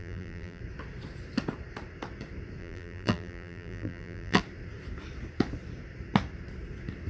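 Cardboard jigsaw puzzle pieces being pressed and fitted together on a cardboard box: about a dozen light, irregular clicks and taps.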